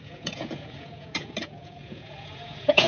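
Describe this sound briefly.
A metal spatula knocking and scraping against a pan as papaya leaves are stir-fried, over a steady sizzle.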